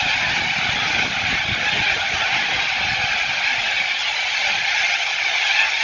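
A large flock of white cockatoos calling all at once, many harsh screeches merging into a continuous, steady wash of sound.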